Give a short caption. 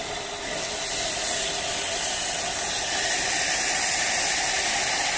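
Liquid nitrogen being poured into a glass bowl over a stepper motor and boiling off with a steady hiss.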